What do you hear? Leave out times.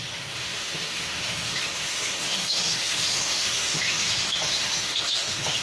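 Batter-coated cauliflower florets deep-frying in hot oil in an iron kadhai: a steady sizzle full of small crackles and pops.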